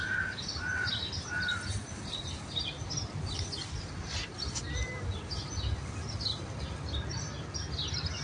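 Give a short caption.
Small birds chirping over and over: short, high chirps throughout, with a few longer calls, over a steady low outdoor rumble.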